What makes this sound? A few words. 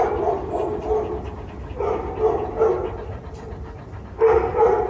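dog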